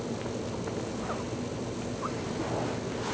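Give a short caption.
Very young puppies giving short, high squeaks now and then over a steady background hiss.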